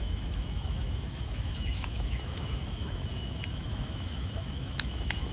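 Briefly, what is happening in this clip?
Garden ambience: a steady, high insect drone over a low rumble.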